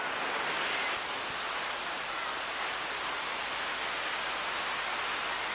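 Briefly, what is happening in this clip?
Ocean surf breaking on a sandy beach.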